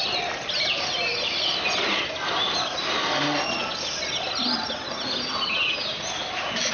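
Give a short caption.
A flock of birds chirping and chattering, many short calls overlapping without a break.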